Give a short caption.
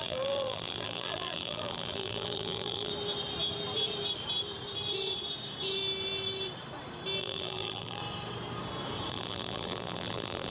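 Street traffic from a large scooter and motorcycle procession, engines running, with crowd voices and horns honking.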